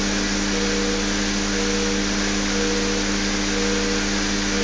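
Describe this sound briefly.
Steady electrical hum made of several fixed low tones, with a higher tone pulsing evenly on and off.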